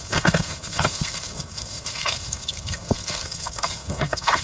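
Kitchen knife clicking and tapping against a plastic cutting board while trimming fat and sinew from boiled beef: scattered sharp clicks, with several in quicker succession near the end.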